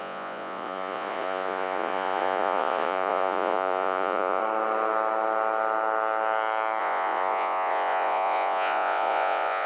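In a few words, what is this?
airplane engine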